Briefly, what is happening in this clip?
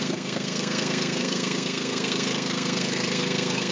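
Outrigger boat's engine running steadily, with a hiss of wind and water over it.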